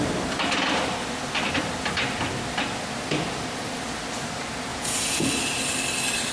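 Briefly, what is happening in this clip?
Short metal clicks, knocks and scraping as the internal-grinding attachment of an Okamoto OGM-820UST cylindrical grinder is worked by hand, over a steady machine hum.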